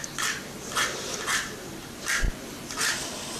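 A wooden match struck again and again against the side of a matchbox: about eight short scrapes, the last one near the end catching light with a brief hiss. A soft knock sounds about two seconds in.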